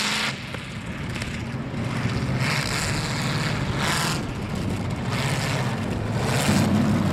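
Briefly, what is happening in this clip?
Mud truck engines revving hard while the trucks drive through a mud pit.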